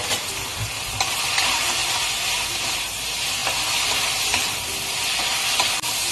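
Chicken and mushrooms sizzling in butter in a frying pan while being stirred, with a sharp knock just after the start and a few lighter scrapes and clicks on the pan.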